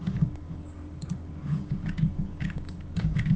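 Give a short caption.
Scattered computer mouse clicks and keyboard keystrokes, irregular and spaced out, over a low steady hum.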